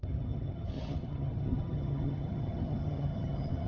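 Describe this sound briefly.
Diesel freight locomotives running close by.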